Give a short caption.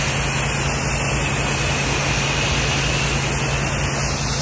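Pressure washer wand spraying a high-pressure water jet onto a concrete patio, a steady hiss over a steady low hum of the machine.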